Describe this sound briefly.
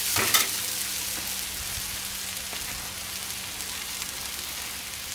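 Chow mein noodles sizzling in a hot wok as they are tossed with metal utensils.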